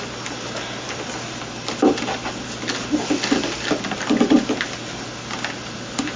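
Scattered light knocks and small rattles as a wooden dowel is handled and shifted against a small guitar amp's case, with one sharper knock about one and a half seconds in.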